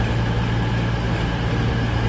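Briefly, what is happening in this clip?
Electric multiple unit rolling slowly past, with a steady mechanical hum and a few knocks from the wheels over rail joints.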